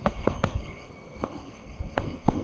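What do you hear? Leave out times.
Hands working a clump of freshly pulled grass, giving a series of sharp snaps or taps.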